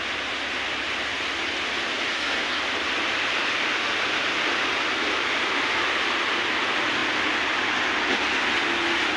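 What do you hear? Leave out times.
Heavy downpour over a flooded street, with rushing floodwater: a steady rush of water that holds without a break.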